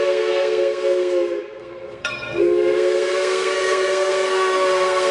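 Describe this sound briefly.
Reading & Northern 425, a 4-6-2 Pacific steam locomotive, blows its replica CNJ three-chime whistle in the grade-crossing pattern as it passes close: long, long, short, long.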